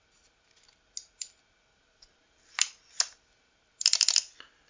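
Relay board on a DIY toy gun clicking as it fires: a couple of faint clicks, then two sharp single clicks about three seconds in. About four seconds in it breaks into a fast rattle of clicks, like automatic fire.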